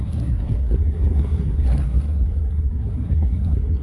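Low, steady rumble of a log truck driving away along a dusty gravel road, mixed with wind buffeting a phone microphone, heard through video played back over a video call.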